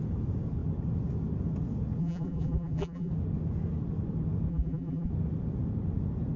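Steady airliner cabin noise: a loud, even rush with a constant low drone underneath. There is one short click about three seconds in.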